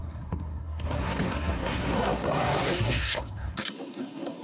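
A car floor mat dragged out of the footwell over the carpet and door sill: a scraping rustle starting about a second in and lasting a couple of seconds, over a low rumble, followed by a few light knocks near the end.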